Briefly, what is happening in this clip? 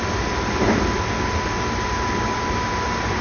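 Keikyu 600 series electric train running at speed: a continuous rumble of steel wheels on rail under a steady whine, broken by occasional knocks over rail joints.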